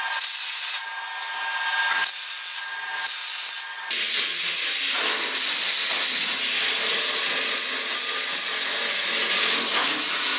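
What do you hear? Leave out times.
Arc welding on a steel frame.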